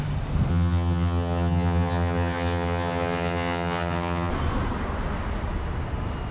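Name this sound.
traffic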